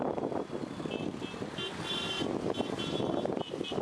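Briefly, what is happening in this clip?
Road traffic passing on a bridge, a dense steady rumble of vehicles.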